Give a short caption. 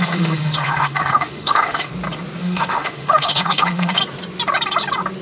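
Animal chattering: quick runs of short, wavering calls, broken by brief pauses, over a steady low hum.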